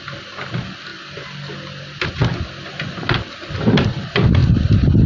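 Handling noise of a laptop being lifted and shifted on a plastic laptop cooling pad: a few sharp clicks and knocks from about two seconds in, then a denser run of rubbing and knocking that is loudest near the end. A faint low steady hum sits underneath the quiet opening.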